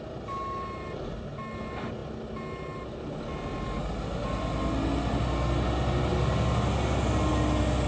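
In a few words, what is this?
truck engine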